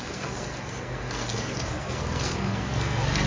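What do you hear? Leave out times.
A hand squeezing and kneading wet minced-mutton kabab batter with egg and onion in a steel bowl, making irregular soft squelches.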